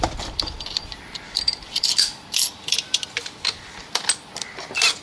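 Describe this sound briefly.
Light metallic clinks and taps of a steel bolt being fed down into the cylinder head of a Honda Dash four-stroke engine, with a few sharper clicks as metal knocks against metal.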